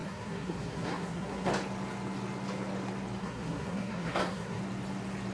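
Steady low kitchen hum with an even hiss, broken by three brief soft scrapes, the clearest about one and a half seconds in and another near the end.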